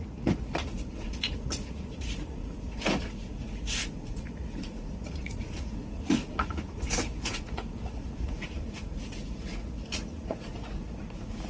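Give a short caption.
Irregular knocks and light clatter of cartons and kitchen items being picked up, handled and set down on a wooden counter, with one sharper knock late on.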